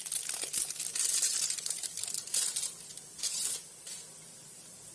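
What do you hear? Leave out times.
Clear plastic shrink-wrap being picked at and peeled off a smartwatch box: crinkling and crackling.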